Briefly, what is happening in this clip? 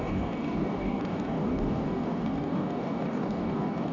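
Aircraft engine and cabin noise heard from on board, a loud, steady drone with a constant high whine.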